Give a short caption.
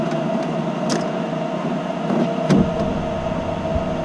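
Turbocharged air-cooled VW Beetle flat-four engine running on the road.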